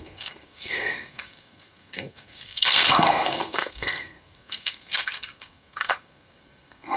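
Close handling noise: scattered small clicks and rustles, with one louder crinkling rustle about three seconds in, as a small oil pump plug and its shims are handled and the camera is moved about.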